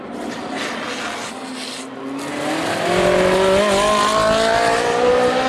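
Ferrari 458 Challenge race car's 4.5-litre V8 accelerating out of a chicane. Its note rises steadily and grows louder over the second half.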